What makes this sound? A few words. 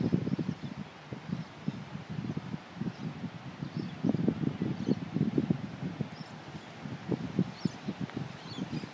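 wind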